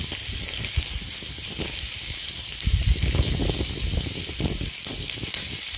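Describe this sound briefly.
Chicken sizzling on a spit over a birch-log bonfire's embers, with the fire crackling and popping.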